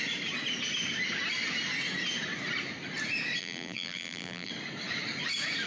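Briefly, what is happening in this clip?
Rainforest dawn chorus: many birds chirping and calling at once over a steady background din.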